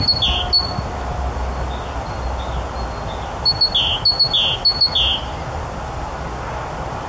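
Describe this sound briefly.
Short high bird chirps, each dropping in pitch, in three groups of two to four.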